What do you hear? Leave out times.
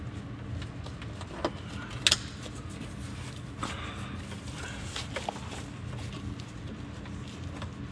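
Scattered clicks and rustles of plastic clips and fasteners as a side curtain airbag is pressed and clipped into a car's roof rail.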